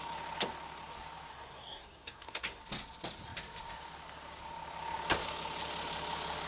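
Car keys jangling with a run of clicks and knocks as a car's trunk is unlocked and opened, the loudest a sharp clack about five seconds in. A faint steady whine sits underneath.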